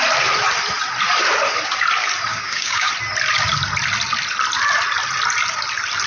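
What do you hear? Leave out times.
Knee-deep floodwater sloshing and splashing around the legs of someone wading through a flooded house, a rush of water with each step.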